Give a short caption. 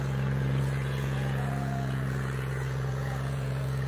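John Deere tractor's diesel engine running hard and steady under heavy load as it drags a disc harrow through ploughed soil, giving a loud, unbroken low drone.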